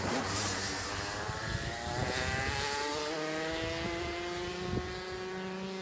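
Rotax Max kart's 125 cc two-stroke single-cylinder engine accelerating past out of a corner and away, its pitch climbing steadily as it gets fainter.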